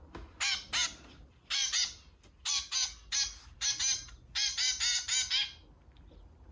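Young zebra finch giving a run of about fourteen short, repeated begging calls, in pairs and quick runs, while it is hand-fed from a dropper.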